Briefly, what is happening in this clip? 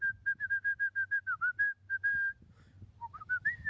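A person whistling a tune: a quick run of short, even notes.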